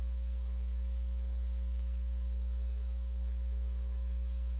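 Steady low electrical hum with faint hiss and no voices: a pause in the speech where only the sound system's hum is left.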